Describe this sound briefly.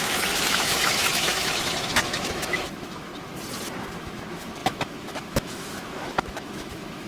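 Chicken pieces deep-frying in a pot of hot oil: a steady, dense sizzle and crackle.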